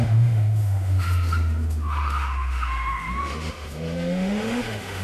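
Rally car engine at high revs, its pitch climbing and dropping several times as it accelerates and shifts up through the gears.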